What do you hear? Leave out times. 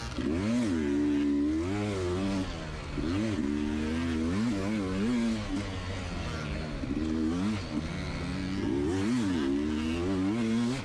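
Sherco SE300 two-stroke dirt bike engine ridden hard.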